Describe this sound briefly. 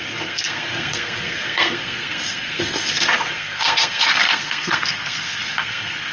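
Small craft scissors snipping and paper rustling, quiet, in scattered clusters of crisp clicks.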